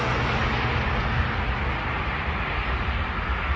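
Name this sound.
diesel locomotive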